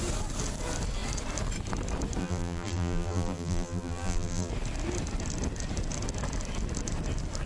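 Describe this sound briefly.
Wind buffeting the microphone over the rolling rumble of a wheelchair travelling fast downhill on pavement: a steady, loud low noise throughout.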